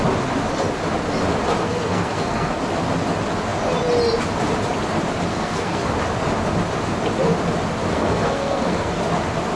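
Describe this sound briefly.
Spiced onion-tomato masala sizzling steadily as it fries in an aluminium kadai, with a few scrapes and knocks of a spatula against the pan.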